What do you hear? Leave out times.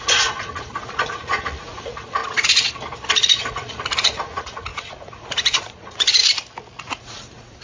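Handling noise from a cloth bag holding baby raccoons and an aluminium ladder.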